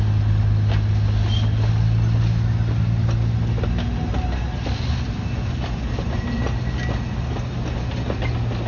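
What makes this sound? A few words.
train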